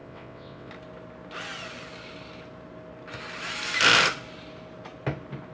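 Electric screwdriver driving screws in two short runs, the second longer and louder, followed by a few sharp clicks.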